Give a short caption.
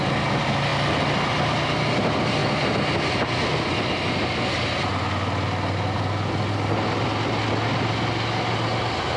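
Ducati Scrambler's air-cooled L-twin engine running under way.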